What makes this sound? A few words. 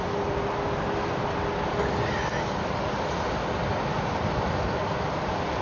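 traffic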